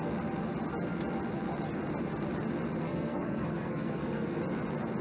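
Steady engine rumble inside the cabin of a Boeing 737-800 taxiing on its CFM56-7B engines, with a faint steady high whine above it.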